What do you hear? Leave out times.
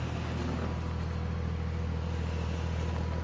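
Off-road vehicle engine running steadily at low revs while crawling over a rocky trail: an even, unchanging low drone.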